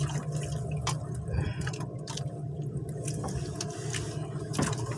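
Water sloshing and dripping on a small fishing boat while a wet handline is hauled in by hand, over a steady low hum, with scattered clicks. A sharp knock about four and a half seconds in is the loudest sound.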